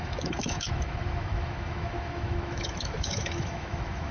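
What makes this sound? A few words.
bird feeder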